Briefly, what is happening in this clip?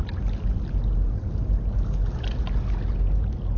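Wind buffeting the microphone: a steady low rumble.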